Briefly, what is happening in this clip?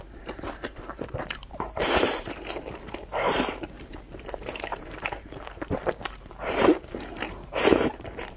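Close-up eating sounds of saucy wide flat noodles.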